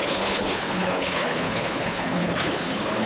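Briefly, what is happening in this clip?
Motorboat engine running over choppy water, its hum shifting in pitch, with splashing waves and wind, and a few sharp knocks along the way.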